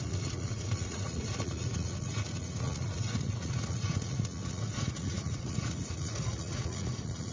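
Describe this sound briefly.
Stick (shielded metal arc) welding on a steel excavator chassis: the electrode arc burning steadily as a continuous crackling hiss, with a low steady hum underneath.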